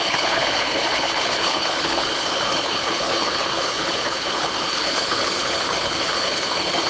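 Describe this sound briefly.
Electric food processor running steadily, its motor whirring with a steady high whine as it blends a thick banana dessert mixture.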